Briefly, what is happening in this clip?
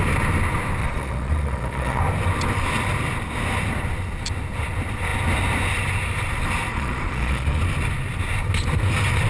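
Wind buffeting a handlebar-mounted action camera's microphone while a bicycle rolls fast over a dirt track, its tyres rumbling on the ground, with scattered clicks and knocks from the bike rattling over bumps.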